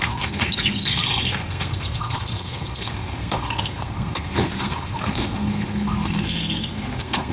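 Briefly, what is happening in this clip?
Scattered sharp snaps and crackles of leaves and plant stems being handled and stepped on in a garden plot, with birds chirping here and there.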